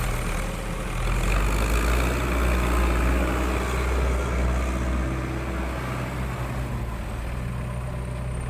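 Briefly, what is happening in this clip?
Diesel engines of backhoe loaders running and revving as they dig and push soil. The engine note rises and falls with a deep, steady rumble underneath.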